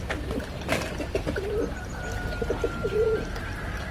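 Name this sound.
bird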